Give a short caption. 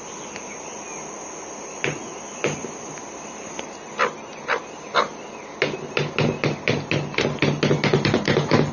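Chukar partridge pecking at a laptop screen with its beak.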